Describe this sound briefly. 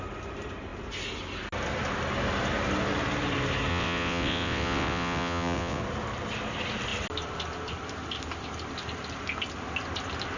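Batter-coated chicken strips deep-frying in hot oil in an iron wok, a continuous sizzle dense with fine crackling as they are stirred, over a steady low hum. The sizzle changes level abruptly several times.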